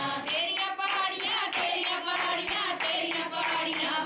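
A group of voices singing a Hindu devotional bhajan together, with hands clapping along in rhythm.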